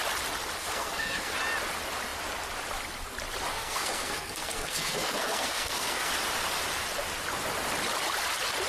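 Sea surf: waves breaking and washing in, the rush swelling and easing every few seconds.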